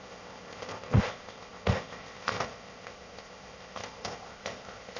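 A few scattered short clicks and taps over a quiet background, the loudest a soft knock about a second in.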